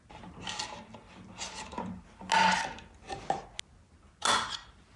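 A small metal tin of wood stain being handled and its press-fit lid worked off: scraping and rattling of tin, with two sharp metallic clacks, the louder about two seconds in and another near the end.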